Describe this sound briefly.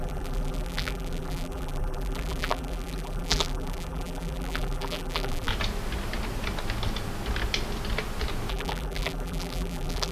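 Computer keyboard keys clicking in irregular runs as commands are typed.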